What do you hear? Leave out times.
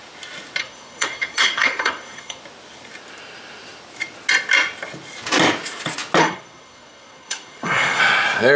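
Steel parts of a wrecker pulley head being handled and a nut on its pin turned with a combination wrench: irregular metal-on-metal clinks and clanks.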